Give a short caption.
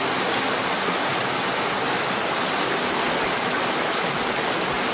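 Steady rushing noise, like a stream or small waterfall, holding an even level throughout.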